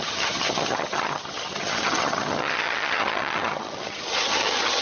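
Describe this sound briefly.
Skis sliding and scraping over packed snow at speed, with wind rushing over the microphone.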